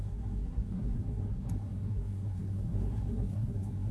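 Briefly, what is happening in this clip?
Tejas Express coach rumbling and humming steadily as the train rolls slowly out of the station, heard from inside the cabin.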